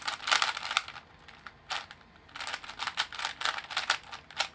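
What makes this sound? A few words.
Rubik's cube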